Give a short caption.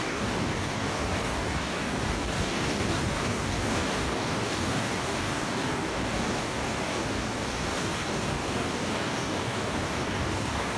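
Sea waves breaking and washing over rocks.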